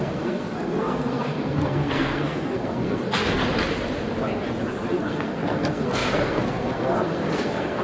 Südviertel, Essen, Deutschland - essen, museum folkwang, foyer
Im Foyer des Museum Folkwang. Der Klang der Stimmen von Museumsbesuchern an der Informationstheke, Schritte, das Verschliessen von Schliesfächern, das Öffnen und Schliessen der Infothekentür, der Hall in der hohen reflektiven Architektur.
Inside the foyer of the museum folkwang.
Projekt - Stadtklang//: Hörorte - topographic field recordings and social ambiences